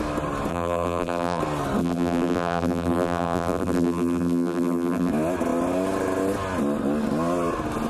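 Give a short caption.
Husqvarna TE250 two-stroke dirt bike engine under way, revving up and down over and over as the throttle is worked.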